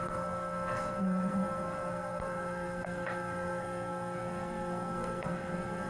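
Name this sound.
room tone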